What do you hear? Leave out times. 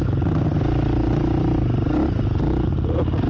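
Off-road dirt bike engine running close up.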